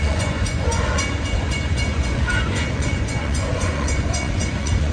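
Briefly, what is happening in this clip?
Loaded coal hopper cars of a freight train rolling steadily past: a constant low rumble of steel wheels on rail, with scattered short squeals and clanks.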